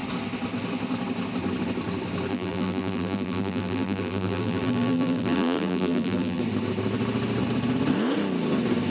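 Drag-race car engine idling at the starting line, blipped twice with quick revs that rise and fall back to idle in the second half.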